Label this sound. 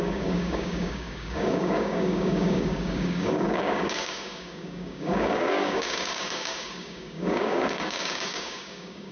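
car exhaust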